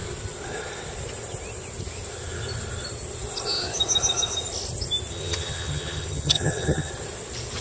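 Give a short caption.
Steady high-pitched drone of insects.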